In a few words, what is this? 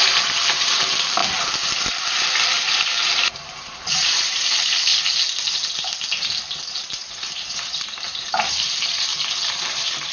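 frying food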